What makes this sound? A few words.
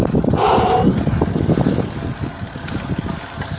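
wind noise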